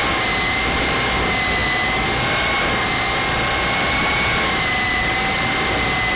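Blade CX2 coaxial RC helicopter's electric motors whining and rotor blades rushing, heard loud and close from the helicopter's own onboard camera. The whine holds a steady pitch with slight wavers as the throttle changes.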